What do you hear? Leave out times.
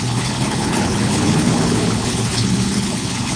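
A low, steady engine drone, typical of a motor vehicle running nearby, shifting slightly in pitch.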